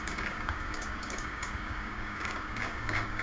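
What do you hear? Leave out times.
Computer keyboard keys tapped a few at a time: soft, scattered clicks over a faint low hum.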